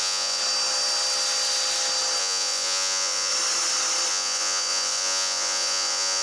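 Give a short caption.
Dirt Devil handheld vacuum running steadily, its brush nozzle sucking up sand and coffee beans; a steady high-pitched motor whine over the hiss of the suction.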